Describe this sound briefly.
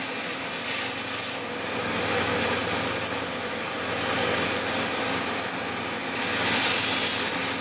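Milling machine cutting a slot into a metal block with a 12 mm end mill: the steady rasping noise of the cutter in the cut over the spindle drive's hum and whine, with a couple of brief dips in loudness.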